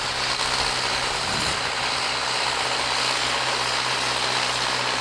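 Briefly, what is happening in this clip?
An engine running steadily with a low, even throb, under a constant rushing noise.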